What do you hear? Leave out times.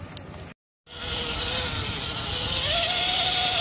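Electric motor and gearbox of a radio-controlled scale crawler truck whining as it drives.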